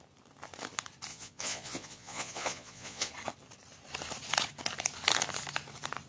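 Thin plastic toy wrapper and a folded paper instruction leaflet crinkling as they are pulled open and unfolded by hand. Irregular crackles throughout, loudest about four and a half seconds in.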